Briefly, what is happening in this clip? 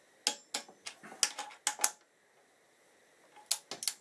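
Torque wrench clicking in short runs, many times over, as bolts on a motorcycle engine's cylinder head are tightened to 21 Nm.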